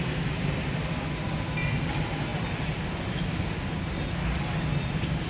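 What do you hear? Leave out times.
Steady street traffic noise with a constant low engine hum, broken by a few short high-pitched sounds.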